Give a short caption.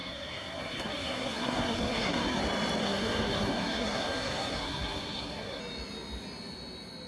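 EVO2 low-floor tram passing close on street track.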